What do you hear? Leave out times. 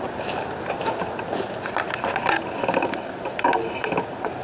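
Scattered knocks and clicks, with some light scraping, from a wooden chicken coop door and its hardware being handled as it is opened.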